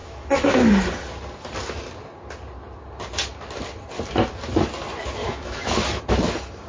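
Objects being handled: scattered light taps, knocks and rustles. Near the start there is a short sound that falls in pitch, and it is the loudest thing heard.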